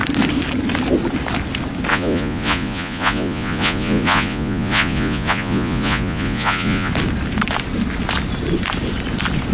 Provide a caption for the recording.
Footsteps in countryside
Me walking in the countryside, passing over a small wooden bridge.
footsteps, bridge, countryside, wood